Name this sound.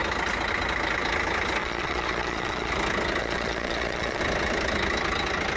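truck engine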